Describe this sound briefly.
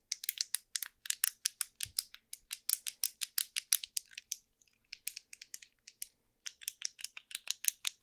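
Fidget cube's push buttons being pressed rapidly close to the microphone.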